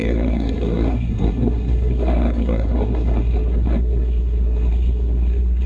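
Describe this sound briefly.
Kawasaki stand-up jet ski's engine running steadily under way, a deep drone with its pitch shifting slightly.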